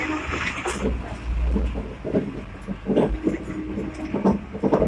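Sixth-generation Hong Kong tram running on its rails, a low rumble with irregular knocks and clatters from the wheels on the track and the car body rattling.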